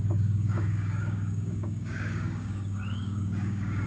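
Steady low hum of an idling utility-vehicle engine, with a few faint taps and a short high rising chirp about three seconds in.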